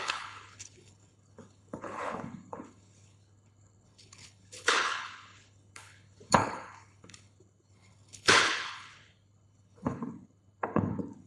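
Knife chopping down onto a cutting board: about eight irregular strikes, each with a short ringing tail.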